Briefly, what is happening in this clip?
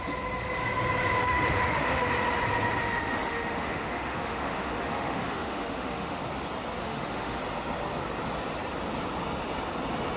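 JR Freight EF210 electric locomotive running through with a container freight train.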